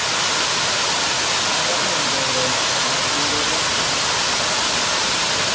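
Benton Falls, a waterfall cascading down a tiered rock face, rushing steadily.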